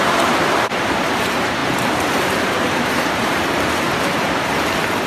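Shallow river water rushing steadily over rocks and stones, an even hiss with a momentary dropout about half a second in.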